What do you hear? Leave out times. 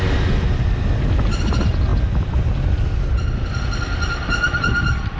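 Scooter running along a city street, with heavy wind buffeting on the microphone and a steady low rumble from engine and road.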